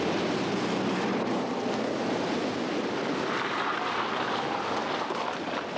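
Volkswagen Type 3 Squareback estate car passing close by and driving on, a loud, steady noise of engine and tyres on the road.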